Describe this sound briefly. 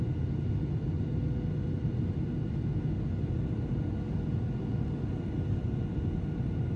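Steady cabin noise inside a Boeing 737 airliner in flight, heard from a seat over the wing: a constant low rumble of the jet engines and rushing air, with a faint steady whine on top.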